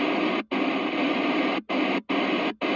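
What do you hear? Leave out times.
CB radio receiver in FM mode giving a steady open-squelch static hiss, with no signal on the channel.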